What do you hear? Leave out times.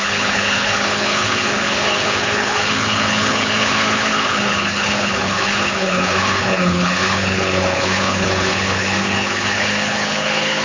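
Nissan Cherry engine revving hard while the car stands still, held at high revs with slight wavering.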